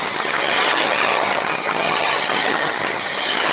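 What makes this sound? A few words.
train wheels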